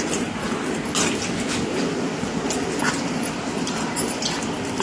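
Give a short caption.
Metal spoon mixing a thick ground masala paste into marinated mutton pieces in a steel bowl: faint wet squelching with a few light clicks of the spoon against the bowl.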